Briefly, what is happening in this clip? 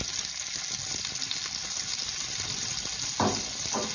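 Whole boiled eggs frying in hot oil in a non-stick pan: a steady, bright sizzle.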